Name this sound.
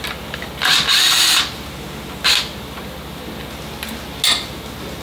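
power drill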